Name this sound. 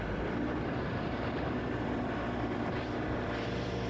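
paramotor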